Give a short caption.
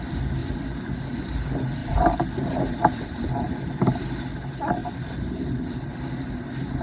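Starboard S-Type windsurf board under sail: a steady rush of water and wind, broken by irregular knocks and slaps as the board hits the chop.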